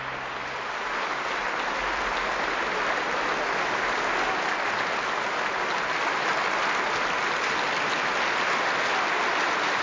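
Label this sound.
applause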